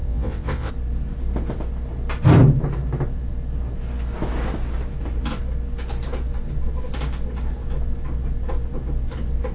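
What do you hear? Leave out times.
Handling noises from a desktop computer and its cables being set up: scattered small clicks and knocks.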